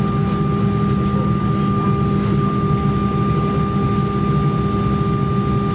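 Steady airliner cabin noise inside an Embraer E190: an even hum and air-conditioning rush with several constant tones, no rise or fall in pitch.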